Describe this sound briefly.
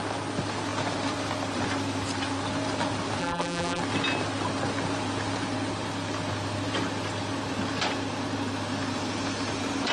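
Steady low mechanical running hum, like a vehicle's.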